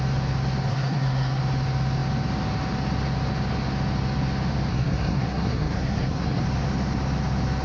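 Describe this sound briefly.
Water taxi's engine running steadily while under way: a loud, unchanging low drone with a thin steady whine above it, over a rushing hiss.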